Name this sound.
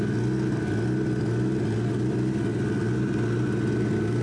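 motorcycle engine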